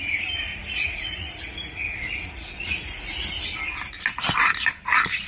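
Birds chirping over steady background noise, then a dog barking several times in quick succession from about four seconds in.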